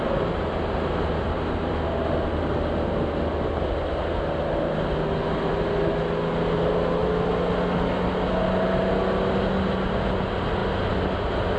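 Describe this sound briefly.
A motorcycle engine running steadily at road speed under strong wind rush, its note stepping up or down a few times as the rider changes speed.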